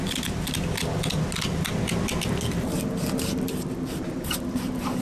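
Fillet knife slicing along the back of a large yellow jack, the blade crackling and clicking through the skin and flesh in quick runs, over a steady low rumble.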